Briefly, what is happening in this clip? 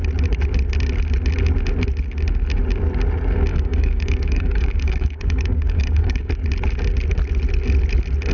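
Steady low rumble of wind and riding noise on a camera carried on a single-speed cyclocross bike, with many small rattles and knocks from the bike going over rough ground.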